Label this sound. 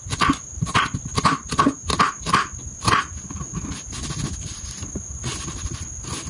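frying, knife chopping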